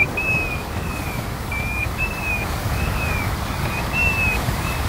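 A bird calling over and over: about ten short, thin whistled notes, roughly two a second, some rising and some falling slightly, over a low, steady background rumble.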